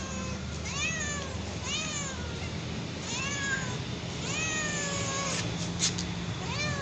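Kitten meowing repeatedly, about six meows that each rise and fall in pitch, one of them long and drawn out about halfway through. A short sharp click just after the sixth second.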